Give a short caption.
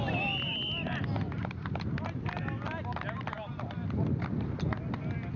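Football players shouting on the field.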